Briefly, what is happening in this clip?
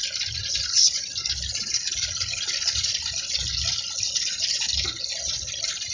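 Steady trickling and dripping of water, with a few sharp clicks.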